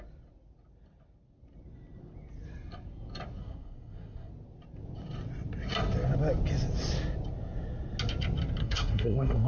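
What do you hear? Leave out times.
Hecht 746 petrol tiller's small engine being tested: a few quiet handling clicks.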